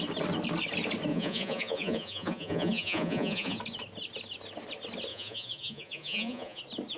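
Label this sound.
chick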